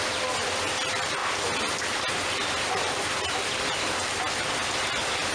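Steady rain falling: an even hiss with scattered ticks of individual drops.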